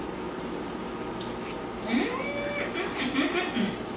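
A steady low hiss of food cooking in the pot on the stove. About halfway in, a woman's wordless voice comes in with short sounds, one rising in pitch, as she tastes from the spoon.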